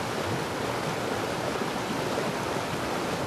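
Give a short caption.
Steady, even rushing noise with no rhythm or tone, like running water.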